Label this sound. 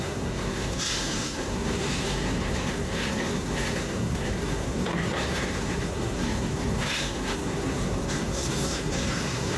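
factory machine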